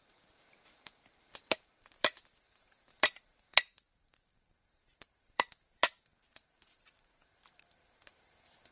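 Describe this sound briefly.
Cleaver chopping on a round wooden chopping block: irregular sharp knocks in short runs with pauses between.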